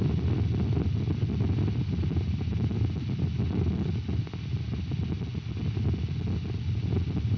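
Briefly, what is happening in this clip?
A loud, steady low rumbling noise, with almost nothing in the higher range.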